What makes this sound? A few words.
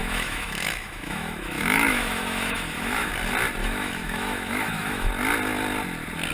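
motorcycle engine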